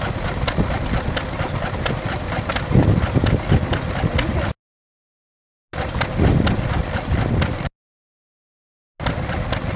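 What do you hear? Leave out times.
Small vintage stationary engines running, a steady run of rapid, regular firing knocks.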